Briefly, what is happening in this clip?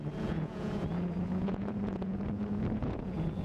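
DJI Phantom 2 quadcopter's motors and propellers whirring in flight, the hum shifting in pitch as the drone manoeuvres.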